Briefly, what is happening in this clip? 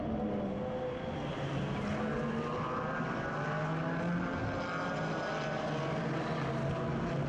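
Racing car engines running steadily on the circuit, several overlapping pitches drifting slowly up and down.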